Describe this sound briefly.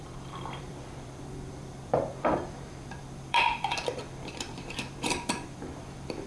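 Glass jar and metal screw lid clinking and knocking on a wooden tabletop as the lid goes on and is screwed down.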